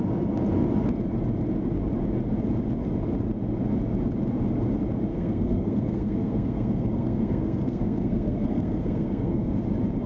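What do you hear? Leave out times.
Airbus A330 cabin noise on descent: the jet engines and the airflow past the fuselage make a steady, even rush.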